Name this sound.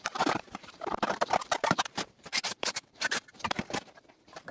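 sheet metal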